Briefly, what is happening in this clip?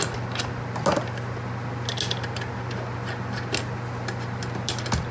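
Scattered light clicks and taps of metal parts as a brake caliper and its parking-brake stopper are handled and the stopper is threaded in by hand.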